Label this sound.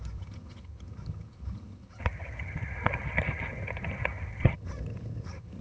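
cat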